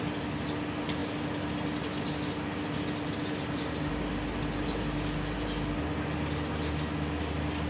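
Electric water pump on a pressure tank running: a steady motor hum over an even rushing noise.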